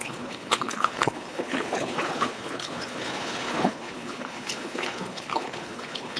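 A person biting and chewing food: barbecue chicken, then cornbread, with scattered small mouth clicks throughout.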